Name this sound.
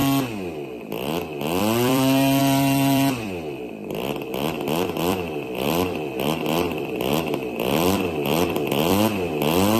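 model aircraft engine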